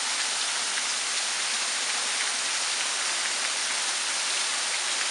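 Thin waterfall falling in strands and drips down a rock face: a steady, even hiss of falling and splashing water, with scattered small drip ticks through it.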